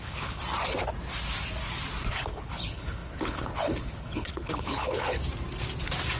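Metal spoon stirring jollof rice in a large metal pot: irregular wet scrapes and squelches as the rice is turned, with short clicks of the spoon against the pot.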